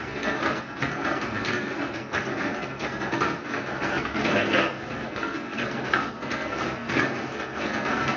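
Beer bottles knocking and rattling inside a lidded plastic bucket of steriliser solution, with the liquid sloshing as the bucket is gently swirled by hand. The clicks and knocks come in a dense, irregular run.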